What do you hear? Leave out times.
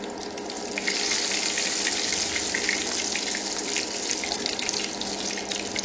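Small freshwater shrimp fritters in crispy batter frying in hot oil in a pan, sizzling with a steady hiss and many small crackles.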